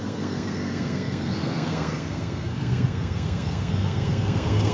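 Motor vehicle engine running steadily, a low even hum.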